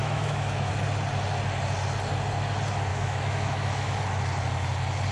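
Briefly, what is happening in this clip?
Diesel engine of a Caterpillar 973C track loader running steadily as a deep drone.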